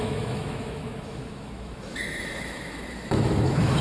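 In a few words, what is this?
football game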